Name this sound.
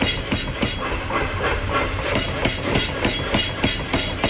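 power hammer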